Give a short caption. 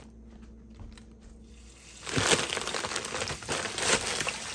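Kitchen work sounds.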